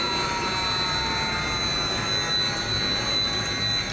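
VFD-driven extruder motor running with cooling fans: a steady whirring hum with thin high whines whose pitch dips slightly during the first couple of seconds and then fades.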